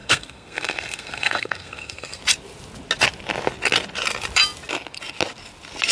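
Waterfly folding military shovel digging into dry, sandy soil: the metal blade chops and scrapes the ground in a dozen or so irregular strokes, with loose earth crunching and scattering between them.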